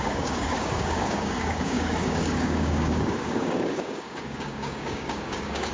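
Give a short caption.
EP20 dual-current electric locomotive and its Strizh Talgo passenger cars passing at speed.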